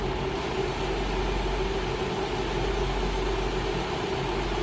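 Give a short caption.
Class 158 diesel multiple unit standing at a platform with its diesel engines idling in a steady hum.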